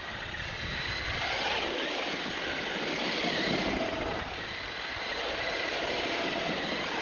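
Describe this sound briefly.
Traxxas UDR RC truck driving hard on loose ground: the whine of its brushless motor and the scrabble of tyres on grit and gravel surge several times as the throttle is worked.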